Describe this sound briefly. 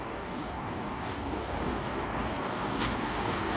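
Car traffic on a wet, slushy street.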